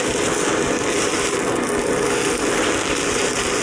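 Chaffle batter of cheese, egg and ground psyllium husks sizzling faintly on the hot plate of a Dash mini waffle maker as it is poured on, the hiss coming up as the batter meets the plate and then holding steady.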